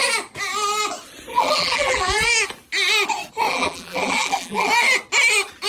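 A two-month-old baby crying hard in short, repeated high wails, about two a second.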